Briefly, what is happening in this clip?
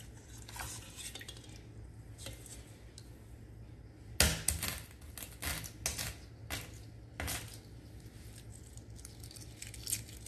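Hard-boiled eggs being cracked and peeled by hand over a stainless steel pot: scattered crackles of shell and light clinks as pieces fall into the pot.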